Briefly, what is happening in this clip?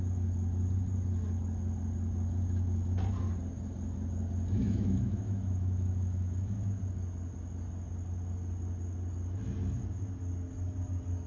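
Ram pickup truck's engine running with a steady low rumble as the truck moves slowly across the lawn and pulls away.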